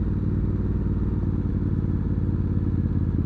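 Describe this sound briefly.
Triumph Scrambler 900 parallel-twin with an aftermarket Arrow exhaust, cruising at a steady engine speed.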